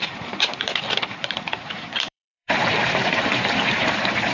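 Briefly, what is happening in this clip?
A plastic curry roux sachet crinkling and rustling in the hands, in short sharp bursts. After a sudden cut, a pot of pork and vegetable broth boils at a steady, even bubble, with one light tap a little after the cut.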